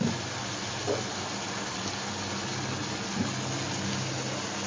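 Steady hiss of chicken curry sizzling in a nonstick pan on a gas stove, with a low steady hum underneath and a few faint knocks.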